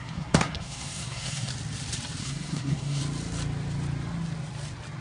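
A low, steady engine hum, with one sharp knock about half a second in.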